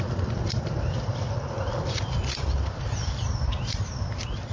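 Small short-bladed scissors snipping through a bunch of fresh parsley: about five sharp snips, unevenly spaced.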